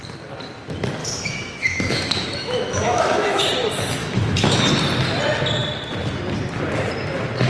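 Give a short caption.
Futsal ball being kicked and bouncing on a wooden hall floor, with many short high squeaks of shoes on the court and players calling out, all echoing in the hall.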